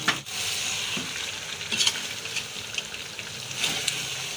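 Cauliflower florets sizzling as they land in hot ghee and beef masala in an aluminium pressure cooker, a steady frying hiss. A spoon knocks and scrapes against the pot several times as the florets are stirred in.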